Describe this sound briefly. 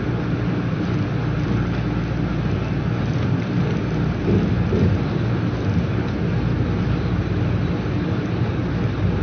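MBTA Green Line light-rail train running through a subway tunnel, heard from inside the car: a loud, steady rumble of wheels on rail with a low hum underneath.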